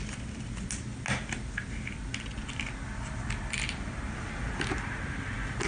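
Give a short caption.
Small clear plastic toy capsule being handled and opened by hand.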